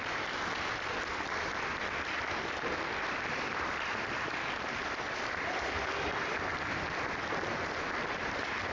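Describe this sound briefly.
Audience applauding steadily.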